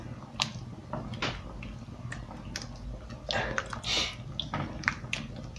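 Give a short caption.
Thick risotto with fava beans being stirred with a wooden spoon in a terracotta pot as it simmers: soft, irregular squelching with scattered small clicks.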